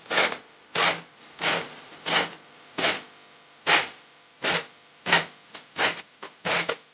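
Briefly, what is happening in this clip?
A hand file drawn across the teeth of a dull handsaw to sharpen them.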